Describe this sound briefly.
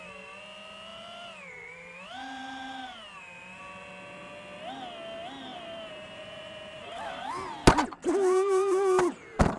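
Brushless motors and propellers of an iFlight Titan XL5 five-inch FPV quadcopter whining, rising and falling in pitch with the throttle.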